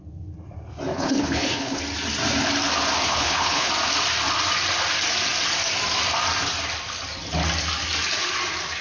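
Wall-hung toilet with a concealed cistern being flushed from its wall push-plate: water rushes into the bowl about half a second in and runs strongly for some six seconds. Then it eases to a weaker flow, with a low thump as it does.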